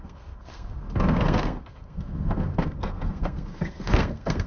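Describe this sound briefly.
Plastic wheelie bins being wheeled over a paved path and set down.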